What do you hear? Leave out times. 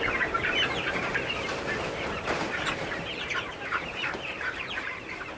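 A flock of broiler chickens calling.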